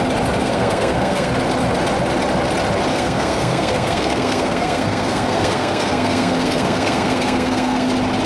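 Class 26 diesel locomotive's Sulzer six-cylinder engine running steadily as it moves off light engine, with wheels clicking over the rail joints.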